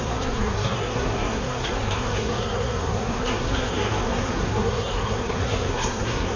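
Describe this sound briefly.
Honeybees buzzing around an open nuc hive during inspection, a steady hum.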